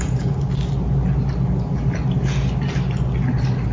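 Two people chewing mouthfuls of barbacoa tacos: faint, irregular wet chewing and small clicks over a steady low hum.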